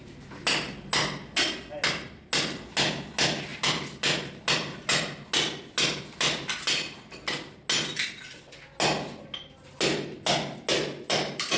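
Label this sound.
hammer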